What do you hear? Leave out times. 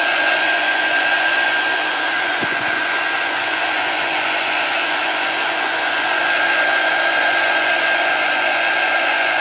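Handheld craft heat tool blowing steadily, with a steady high whine over the rush of air, drying freshly applied chalk paste.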